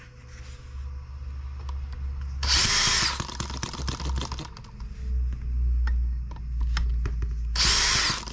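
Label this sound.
drill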